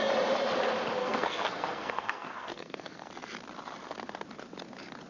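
Ice skate blades hissing and scraping across the ice as a skater strides and glides. The sound is loudest at the start and fades away.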